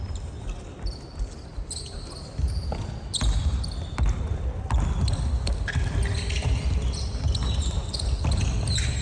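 Basketball bouncing on a hardwood gym floor as a player dribbles, the sharpest bounces coming about three to five seconds in, with short high sneaker squeaks on the court during play.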